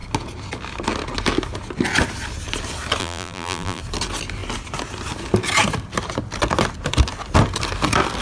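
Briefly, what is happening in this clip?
A figure's cardboard box and clear plastic blister packaging being handled and opened.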